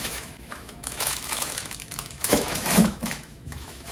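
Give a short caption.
Cardboard box and paper packaging rustling and crinkling as they are handled, in short irregular rustles.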